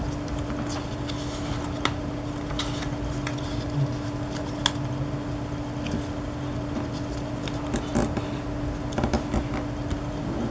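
A small strip of paper being folded and creased by hand: scattered soft rustles and small sharp clicks, over a steady low hum.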